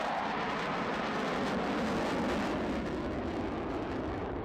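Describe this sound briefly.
F-16 Fighting Falcon fighter jet passing in afterburner.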